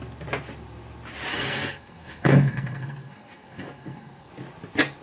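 Small diagonal cutters snipping away the excess braid strands, shield foil and jacket from the end of a coaxial cable: a few sharp clicks, a short rustle about one and a half seconds in, and a louder knock just before two and a half seconds in.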